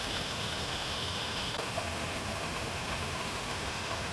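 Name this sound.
cooking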